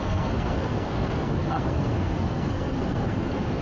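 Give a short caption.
Sea waves breaking and washing on a beach, with wind buffeting the microphone.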